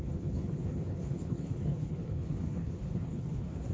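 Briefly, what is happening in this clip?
Steady cabin noise inside an Airbus A319 airliner in flight: a deep rumble of airflow and the jet engines under the wing, with faint steady hum tones over it and a few faint clicks.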